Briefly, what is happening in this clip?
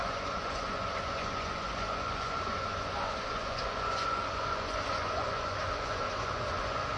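Steady machine drone with a constant high whine, over water churning in a live-seafood holding tank.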